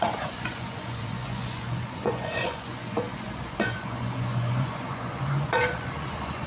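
Wooden spatula scraping and knocking against a nonstick wok as stir-fried egg tofu is pushed out onto a plate, over a steady sizzle from the hot pan. About six sharp knocks, the loudest a little after five and a half seconds in.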